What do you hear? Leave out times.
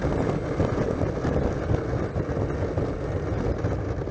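RC model plane touching down on an asphalt runway.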